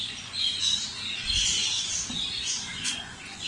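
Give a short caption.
Small birds chirping and twittering, a busy run of short high-pitched calls.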